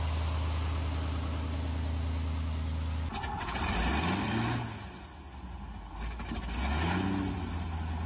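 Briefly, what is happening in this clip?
Piston engine and propeller of a single-engine bush plane running with a steady low drone.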